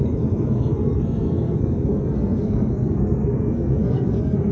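Steady cabin noise of an airliner in flight: a loud, even, low rushing of engines and airflow.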